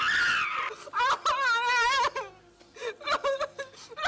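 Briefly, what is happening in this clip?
People crying out in pain as they are whipped: loud screams and long wails whose pitch wavers.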